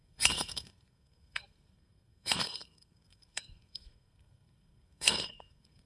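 Spine of a Tramontina bolo machete scraped hard down a new ferro rod three times, each stroke a short rasp followed by a brief metallic ring, with light clicks in between. The strokes are throwing sparks onto fatwood shavings, with the rod's black coating not yet worn off.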